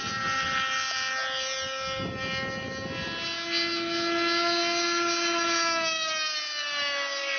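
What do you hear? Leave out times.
Model airplane's MDS-61 nitro glow engine screaming at high revs in flight, a high, strongly pitched note that climbs and falls several times as the plane passes and manoeuvres, with a rushing noise underneath.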